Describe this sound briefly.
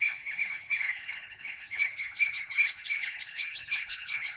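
Dawn chorus of many birds calling together over a steady high trilling.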